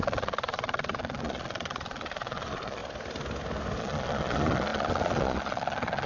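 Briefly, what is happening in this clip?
Helicopter flying low overhead.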